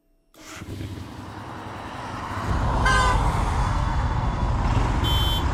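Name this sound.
motorcycle engine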